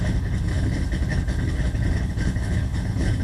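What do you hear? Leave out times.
Small-block Chevy 350 V8 idling steadily on a cold start through Flowmaster 40 series mufflers on a true dual exhaust with shorty headers and an X-pipe. The idle stays high, around 900 rpm, and will not come down.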